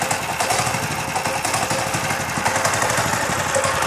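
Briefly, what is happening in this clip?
A Lifan 6.5 hp single-cylinder four-stroke engine running steadily, running well.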